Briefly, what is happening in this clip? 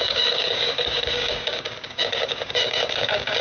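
Nanocom Coffin Edition spirit box sweeping rapidly through radio stations: choppy, rapidly chopped static and clipped tones.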